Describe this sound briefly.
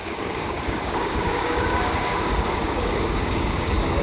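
Steady low rumble of a ro-ro ferry's engines and on-board machinery, with wind buffeting the microphone and faint high whining tones coming and going.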